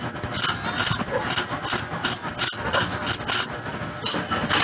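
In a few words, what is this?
taps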